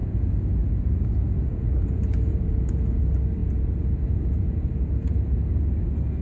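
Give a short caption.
Steady low rumble of a passenger aircraft.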